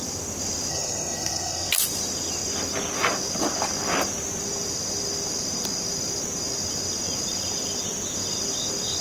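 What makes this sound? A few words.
pistol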